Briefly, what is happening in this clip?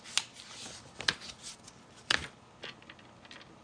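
Plastic LEGO pieces clicking and rattling on a tabletop as they are picked up and handled: a handful of sharp clicks.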